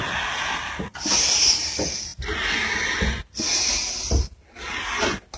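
A person breathing hard in several hissy breaths while climbing a makeshift ladder, with a few soft knocks of feet and hands on it in the second half.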